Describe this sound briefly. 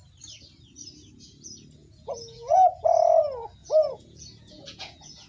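Spotted dove cooing.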